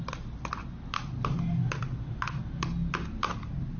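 About ten light, irregular clicks and taps as julienned bell pepper is tipped from a plastic container into a stainless steel mixing bowl.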